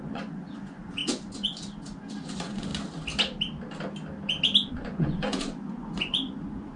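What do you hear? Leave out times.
European goldfinch chirping in its cage.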